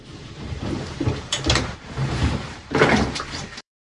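Laundry being pulled out of the drum of a Hoover Dynamic Next top-loading washing machine: rustling and handling noise with a couple of sharp clicks and knocks from the drum, about one and a half seconds in and again about three seconds in. The sound cuts off suddenly near the end.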